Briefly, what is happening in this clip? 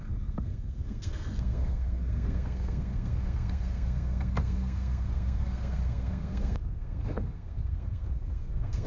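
Small boat's engine running steadily with wind buffeting the microphone and water noise; the sound shifts abruptly several times.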